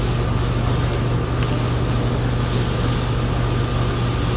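A steady low hum with a faint high tone above it, unchanging throughout: the running drone of a machine in the room.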